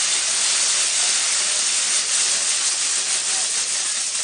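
Maltese ground-firework wheels (nar tal-art) burning, giving off a loud, steady hiss as the fountain charges drive the spinning wheels and throw sparks.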